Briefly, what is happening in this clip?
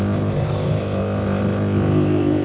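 Modified cars driving off one after another, their engines revving and accelerating. First a BMW 1 Series coupe's engine climbs in pitch as it pulls away.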